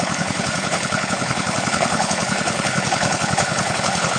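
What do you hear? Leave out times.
Small diesel engine of a walk-behind double-drum vibratory road roller running steadily as the roller compacts a crushed-stone path, growing louder as it comes closer.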